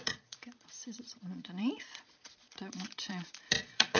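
A woman's voice murmuring under her breath while her fingernail scratches and picks at sticky tape on a packaging tube, with a few sharp scratches or taps near the start and just before the end.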